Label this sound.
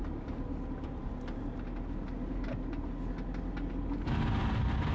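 truck engine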